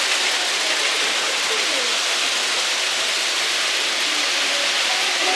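Several OO gauge model trains running on a layout: a steady rushing of wheels on the track and small electric motors.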